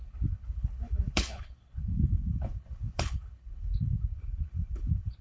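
Two sharp clicks about two seconds apart over an uneven low rumble of wind buffeting the microphone.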